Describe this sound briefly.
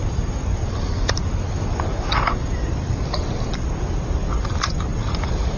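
Insects droning steadily in high pitch, over a low rumble.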